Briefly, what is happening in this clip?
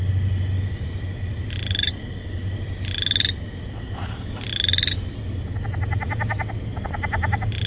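Frogs calling.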